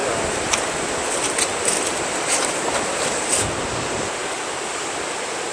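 Steady, quiet outdoor background hiss in a wooded clearing, with a few faint ticks in the first few seconds.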